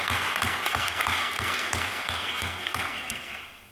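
Audience applauding, the clapping thinning out and fading away in the last second.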